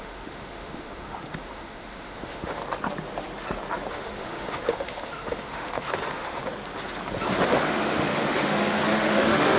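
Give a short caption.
Toyota 4x4 driving slowly over loose rock. Scattered crackles of stones under the tyres come first.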